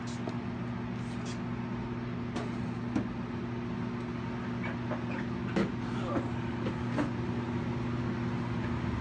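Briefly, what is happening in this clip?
Steady hum of a biosafety cabinet's blower fan, with a low electrical tone.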